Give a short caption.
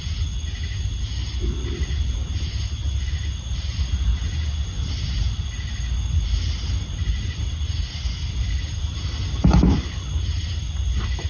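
Hammer blows on the metal of a wheel hub's stud work: a few single taps.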